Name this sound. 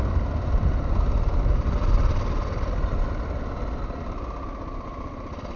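motorcycle engine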